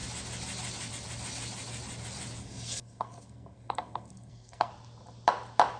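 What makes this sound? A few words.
sesame seeds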